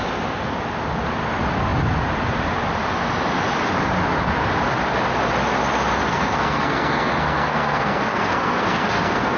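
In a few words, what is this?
road traffic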